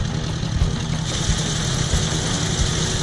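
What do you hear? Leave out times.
Engine of a two-wheel walk-behind tractor running steadily as it drives a reaper cutting rice.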